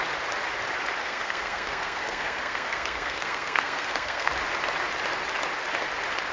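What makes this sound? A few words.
applause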